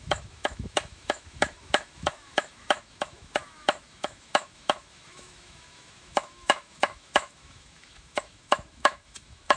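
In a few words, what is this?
knife chopping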